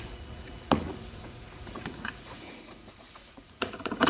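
Mostly quiet, with faint, sparse clicks of a screwdriver and the plastic wind deflector of a Honda Gold Wing being worked loose: one sharper click about a second in, two soft ticks around two seconds, and a quick run of small clicks near the end.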